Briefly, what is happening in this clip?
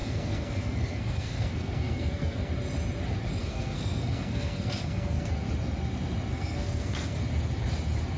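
KAI economy-class passenger coaches rolling past close by: a steady low rumble of steel wheels on the rails, with sharp clacks now and then as the wheels cross rail joints and a faint high wheel squeal.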